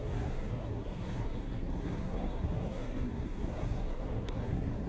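Heavy wind buffeting on an action camera's microphone, carried at skating speed of about 33 km/h, with faint swishes about once a second from the inline skater's strides. A single sharp tick comes about four and a half seconds in.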